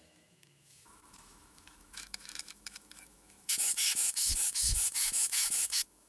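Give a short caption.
Rapid rubbing or scrubbing.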